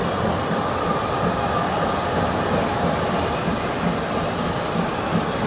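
Hunslet Austerity 0-6-0 saddle-tank steam locomotive working under steam at low speed, its exhaust giving slow, regular chuffs over the steady noise of the train.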